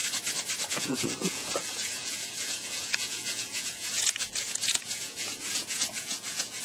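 Scratchy rubbing or scraping made of many quick strokes, dropping off briefly near the end.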